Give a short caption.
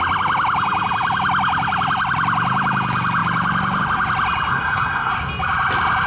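Police car siren sounding loud and continuously in a fast warble.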